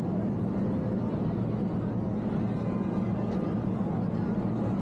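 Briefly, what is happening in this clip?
Steady busy-street ambience: traffic running in a constant low hum, with faint mixed voices of passers-by.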